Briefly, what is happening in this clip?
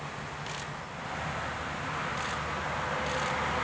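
Steady drone of road traffic, swelling and easing as vehicles pass, with a few faint high ticks over it.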